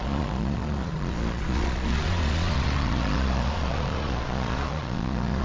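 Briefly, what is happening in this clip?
Utility side-by-side (UTV) engine running steadily under throttle as the vehicle circles in slushy snow, with its tyres churning and spraying slush.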